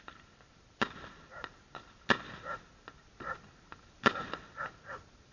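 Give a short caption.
New Year fireworks going off.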